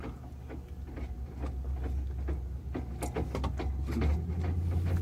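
A low, steady mechanical hum that steps up in pitch about four seconds in, with a few light clicks and knocks over it.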